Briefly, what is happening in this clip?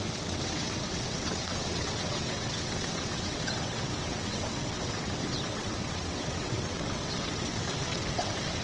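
Steady outdoor background hiss picked up by the camera's microphone, cutting in abruptly after silence, with a few faint ticks.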